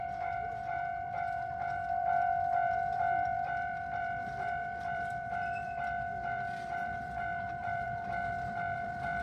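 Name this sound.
crossing bell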